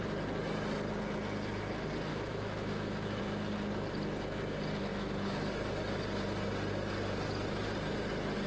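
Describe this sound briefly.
Craftsman T130 riding lawn tractor running steadily while mowing, its engine holding an even hum with the cutting deck engaged.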